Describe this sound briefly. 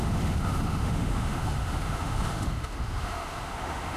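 Motorcycle running at low speed over a rough, wet concrete road.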